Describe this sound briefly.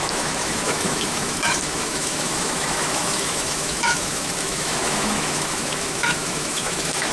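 Sweet rice-dough pancakes (hotteok) frying in oil on a flat steel griddle: a steady sizzle.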